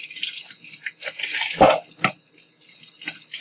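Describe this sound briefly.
Wrapper of unsweetened baking-chocolate squares crinkling as it is unwrapped by hand, with a few sharp knocks as the chocolate goes into a stainless steel mixing bowl.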